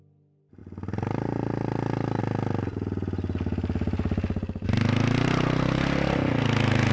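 Custom motorcycle engine, loud from about half a second in, running with a steady fast pulsing beat of firing strokes. About four and a half seconds in it turns louder and revs, its pitch rising and falling.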